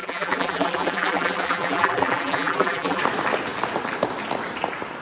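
Audience applauding: dense clapping that starts at once and slowly dies down over the last couple of seconds.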